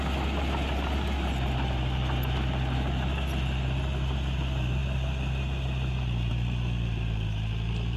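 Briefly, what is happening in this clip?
Diesel engine of heavy earthmoving machinery running steadily at a low, even note.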